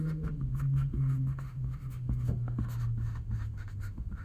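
Staedtler whiteboard marker writing on a small whiteboard: a run of short scratchy pen strokes as words are written. A faint, steady low hum runs underneath and stops near the end.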